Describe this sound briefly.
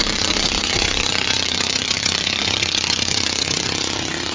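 Speedboat engine running at speed on the river, a loud steady buzz that fades as the boat moves off.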